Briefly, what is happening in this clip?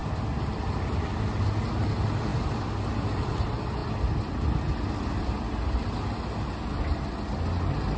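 Engine running steadily with a low rumble, over the wash of churning water.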